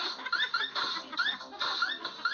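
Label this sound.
children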